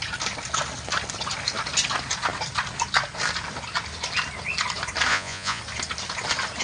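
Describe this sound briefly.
Crossbred wild boar pigs chewing and crunching jackfruit, with irregular sharp crunching clicks throughout.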